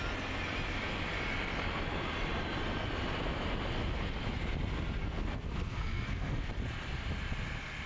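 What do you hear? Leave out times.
Motorcycle engine running at road speed, with wind buffeting the microphone.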